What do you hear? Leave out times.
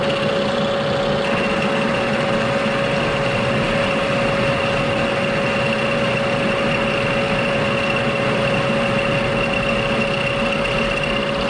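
Vertical milling machine running.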